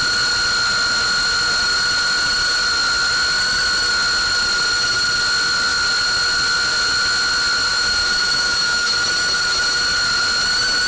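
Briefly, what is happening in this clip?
FPV quadcopter's brushless motors and propellers giving a steady high-pitched whine at a near-constant throttle.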